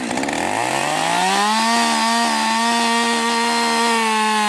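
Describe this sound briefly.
Gasoline chainsaw boring into a tree trunk at full throttle, its engine note sagging slightly under load.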